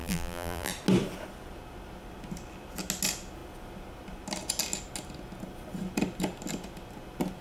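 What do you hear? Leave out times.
Hand assembly of a plastic CNC dust boot: light clicks, taps and handling of small plastic parts and screws.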